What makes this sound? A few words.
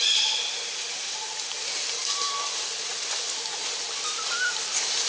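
forest ambience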